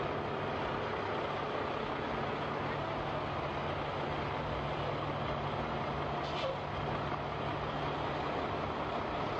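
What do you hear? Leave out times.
Semi truck's diesel engine running at low speed as the rig slowly maneuvers: a steady low hum under a dense, even rushing noise.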